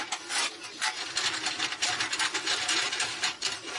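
Irregular metallic clicks and light knocks from gloved hands working the vise clamp and threaded clamp rod of a homemade angle-grinder cut-off saw; the saw is not running.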